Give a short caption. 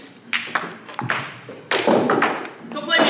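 Table tennis ball clicking off paddles and the table, several sharp ticks at uneven spacing, with people's voices.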